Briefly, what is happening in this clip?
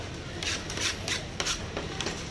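Food-prep handling noise at a market fruit stall.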